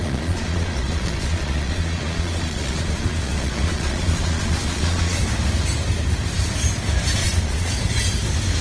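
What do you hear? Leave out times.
Freight train cars rolling past close by: a steady low rumble with wheels clattering over the rail joints, and a few brief high-pitched screeches from the wheels.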